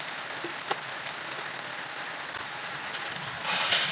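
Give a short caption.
Eggplant frying in oil in a pan: a steady sizzle with bursts of louder crackling now and then.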